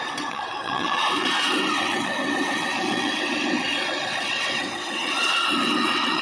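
Radio-controlled model dump truck's electric drive motor and gearbox whining as it drives on dirt, the pitch rising and falling with speed.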